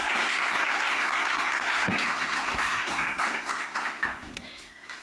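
Audience applauding, fading out over the last couple of seconds.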